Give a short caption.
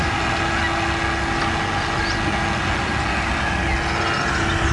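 Radio-controlled model cabin cruiser's motor running steadily as the boat cruises, a low even hum.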